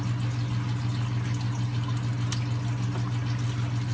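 Water pump running: a steady electric hum with a hiss of moving water, and one light click about halfway through.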